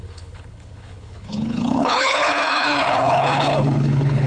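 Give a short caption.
Young African elephant throwing a tantrum because it wants milk. It gives a long low call.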